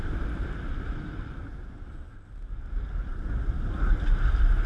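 Wind buffeting the microphone and choppy water against a boat hull. From about four seconds in it grows louder as a hooked striped bass is swung out of the water, splashing.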